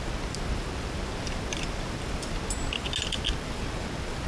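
A quick cluster of sharp metallic clicks and clinks about three seconds in, from zipline carabiners and a trolley being clipped onto the cable, over a faint low rumble.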